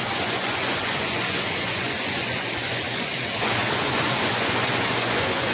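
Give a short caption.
Water from an artificial waterfall cascading over a rock wall into a pool.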